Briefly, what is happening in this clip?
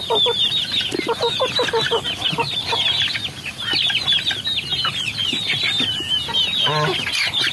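A flock of young chickens feeding, peeping and clucking without a break: many short high chirps over lower clucks.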